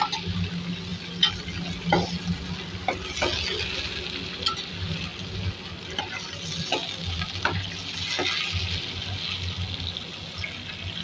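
Small slit eggplants frying in hot oil in a metal pot: a steady sizzle, broken by irregular clicks and scrapes of a slotted metal spatula against the pot as they are turned.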